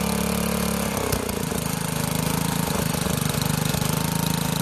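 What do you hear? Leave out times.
Briggs & Stratton 318 cc single-cylinder air-cooled engine running, its speed changed by hand at the carburettor linkage.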